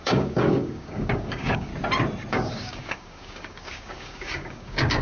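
Knocks and clatter from a camper trailer's metal body: items handled on its shelf and a compartment door being opened. Two sharp knocks come in the first second, lighter taps follow, and a quick run of rattling clicks comes near the end.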